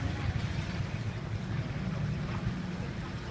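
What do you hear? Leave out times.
Street-stall background noise: a steady low rumble with faint voices in the distance.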